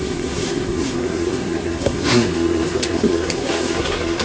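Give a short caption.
A steady low hum, with a few faint taps and scrapes of a puppy's claws on a hard tabletop.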